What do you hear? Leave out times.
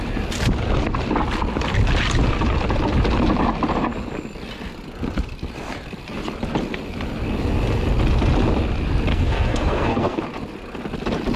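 A Scott Ransom 900 full-suspension mountain bike riding fast down a rough dirt singletrack: wind buffeting the microphone and tyres rolling over dirt and rocks, with scattered knocks from the bike.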